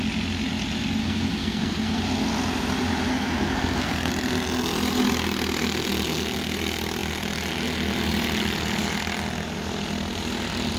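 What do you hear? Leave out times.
A pack of small dirt-track race cars running laps together, their small engines making a continuous high buzz that swells and fades as the cars pass.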